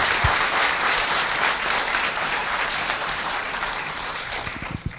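Audience applauding, a dense even clapping that slowly fades and dies away near the end.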